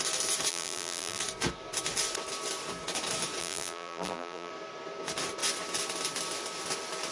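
Stick (arc) welding: the electrode's arc crackles and sputters steadily, breaks off a little past halfway, then is struck again about a second later and crackles on.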